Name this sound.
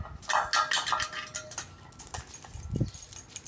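dog bowl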